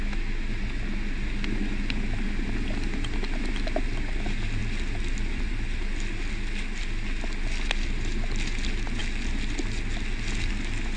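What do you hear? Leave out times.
Automatic car wash running over the car, heard from inside it: rotating brushes and water spray make a steady rushing wash.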